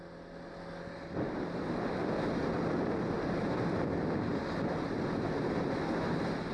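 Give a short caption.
Motorboat under way, powered by a Johnson 90 hp outboard: wind on the microphone and water rushing against the hull over the steady hum of the motor.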